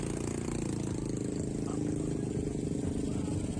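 Small motorcycle engine running close by, a steady rapid putter with its pitch rising slightly about a second or two in.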